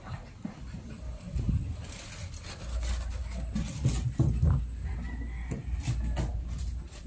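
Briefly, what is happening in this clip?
A litter of two-month-old American Bully puppies making small dog sounds as they move about on a tiled floor.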